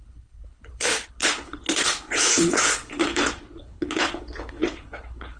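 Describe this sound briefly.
Someone biting through the crisp chocolate coating of Magnum ice cream bars and chewing close to the microphone. Many short crunches and cracks follow one another, with wet chewing sounds between them.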